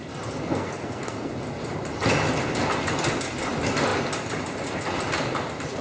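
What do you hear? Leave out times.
Storm-force wind gusts buffeting the shop, its sectional garage doors rattling and banging in their tracks.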